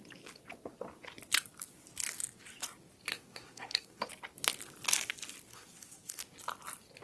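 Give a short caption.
Close-miked crunching and chewing of a croffle: repeated crisp, crackly bites into the syrup-glazed crust, with soft chewing between them.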